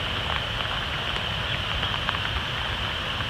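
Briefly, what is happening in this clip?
Steady outdoor background: a constant high-pitched hum over a low wind rumble, with faint scattered ticks.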